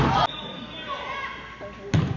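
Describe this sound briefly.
Soccer ball being kicked and thudding in an indoor arena.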